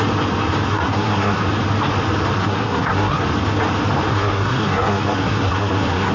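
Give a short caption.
Miele Professional PT 7186 XL commercial tumble dryer running in its heated drying phase. The drum is tumbling a load of kitchen and microfiber rags over a steady hum from the drum and blower motors, with scattered light ticks.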